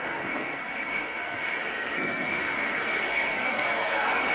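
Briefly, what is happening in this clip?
Boeing 737 Classic's CFM56 turbofans on landing approach: a steady high whine over jet rush. The whine slides down in pitch as the jet passes.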